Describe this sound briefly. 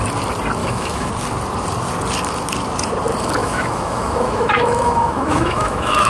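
Backyard chickens clucking quietly as they peck at food.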